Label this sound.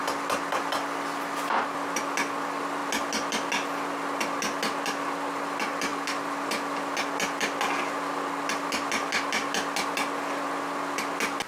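mallet and gouge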